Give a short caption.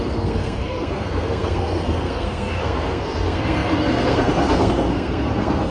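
Freight train of autorack cars rolling past close by, the wheels clacking steadily over the rail joints under a continuous rumble. The noise swells and eases several times as the cars go by.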